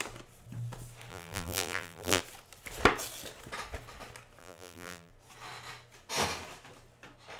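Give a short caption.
Plastic wrap crinkling and tearing and cardboard card boxes knocking and sliding as a trading-card hobby box is opened and its mini-boxes are unwrapped, in irregular rustles and taps over a steady low hum.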